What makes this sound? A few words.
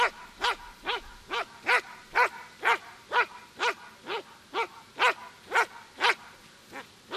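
dog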